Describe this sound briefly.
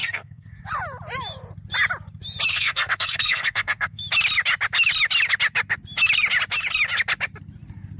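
Grey francolin calling.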